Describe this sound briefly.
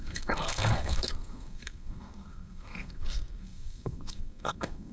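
Handling noises in a fishing kayak as a freshly landed cobia and the tackle are dealt with: scattered knocks, scrapes and light clinks.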